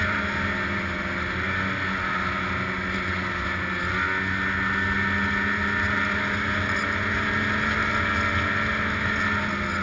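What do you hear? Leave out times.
Snowmobile engine running steadily at trail speed, its pitch dipping a little a few times as the throttle eases.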